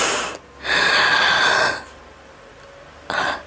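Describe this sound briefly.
A sick woman breathing hard and raggedly: about eight heavy, gasping breaths with short pauses between them, the laboured breathing of someone in pain.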